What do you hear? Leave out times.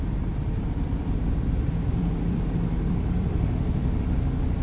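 Steady rumble and hiss of a vehicle driving on a rain-soaked highway in heavy rain, heard from inside the cab: tyre noise and rain.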